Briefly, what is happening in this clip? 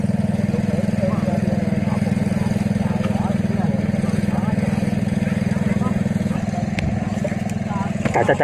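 A small engine running steadily with a low hum.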